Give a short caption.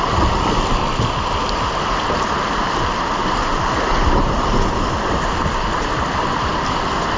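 River water rushing over shallow rapids right at the microphone: a steady rush with occasional low buffeting swells.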